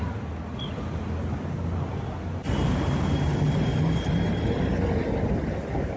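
City street traffic noise: a steady rumble of cars and passing vehicles. It jumps abruptly louder about two and a half seconds in.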